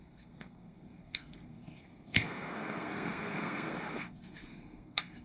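A handheld gas torch clicks as it is lit, and its flame hisses steadily for about two seconds before it is shut off. A few sharp clicks come before and after.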